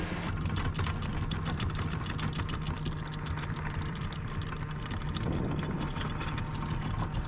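Sailboat's auxiliary engine running steadily, with a fast run of sharp clicks or rattles over it from about half a second in that stops near the end.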